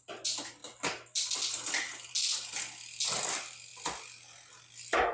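Mountain bike drivetrain turned by hand on a repair stand: the chain runs over the 12-speed cassette and through the rear derailleur's replacement cage with a fast clicking, rattling whir as the rear wheel spins. The clicking stops abruptly near the end.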